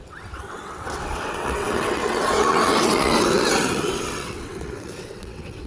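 Large brushless electric Traxxas RC truck passing close by on pavement: motor whine and tyre noise swell to a peak about two and a half seconds in, then fade as it drives away.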